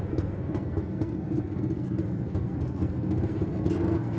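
Single-cylinder motorcycle engine idling steadily with an even, fast firing beat.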